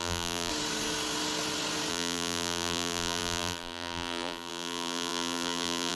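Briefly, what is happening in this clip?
Pressure washer running steadily, with the pump's hum under the hiss of its water jet blasting concrete through a round surface-cleaner head.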